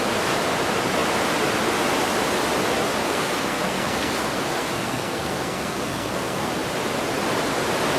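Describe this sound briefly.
Steady rush of sea water churning along the side of a moving cruise ship, with wind, easing a little and building again a couple of times.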